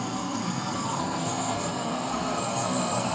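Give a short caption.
Light helicopter's turbine engine running, with a steady rushing noise under a thin high whine that climbs slowly in pitch as the turbine spools up.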